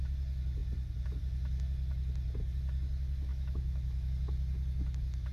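Porsche 911 SC's air-cooled flat-six engine idling steadily, heard from inside the cabin, with a few faint clicks and clunks as the newly fitted gear shifter is moved through the gears.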